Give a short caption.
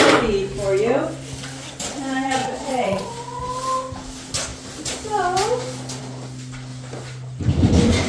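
Goats bleating in short, wavering calls, on and off throughout, over a steady low hum.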